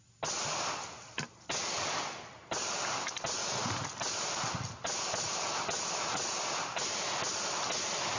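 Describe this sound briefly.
A 9mm Glock 17 pistol firing a string of shots, each with a ringing echo.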